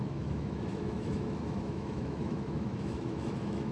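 Engine of a Dodge M37 military truck wrecker running steadily as it drives slowly off-road, heard from inside the cab, with a few light rattles.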